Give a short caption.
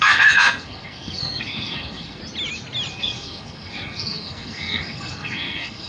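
Wild birds calling and chirping all around, many short high chirps and sweeping notes.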